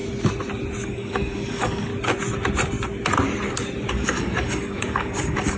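Air Choice 3-in-1 evaporative air cooler's fan running quietly with a steady hum, with scattered light clicks and ticks throughout.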